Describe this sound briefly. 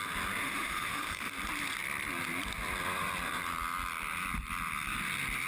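Dirt bike engine revving up and down hard as it rides the track, heard from a helmet-mounted camera.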